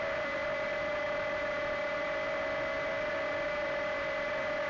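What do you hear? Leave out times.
Walkera QR Ladybird V2 micro quadcopter's four brushed motors and propellers running in flight with a steady high whine, heard up close from a keychain camera mounted on the craft.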